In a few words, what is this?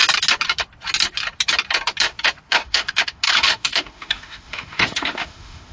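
rattling antlers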